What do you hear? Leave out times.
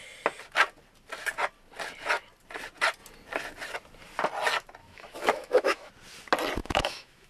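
Large kitchen knife slicing a red onion on a plastic cutting board.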